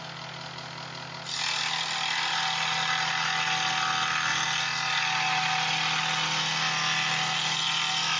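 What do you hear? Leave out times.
Scroll saw running.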